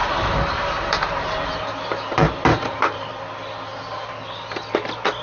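Quarter-inch jack cables being handled and plugged into the keyboard's output sockets: a few sharp clicks and knocks, three loud ones in quick succession about two and a half seconds in, then lighter clicks, over a steady hiss.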